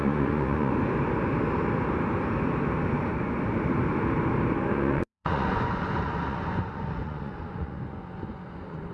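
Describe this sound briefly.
Boeing 737 jet engines running as a steady, even roar while the airliner taxis.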